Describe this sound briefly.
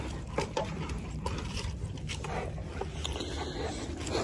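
Footsteps crunching through dry fallen leaves, a faint steady rustle with scattered small clicks.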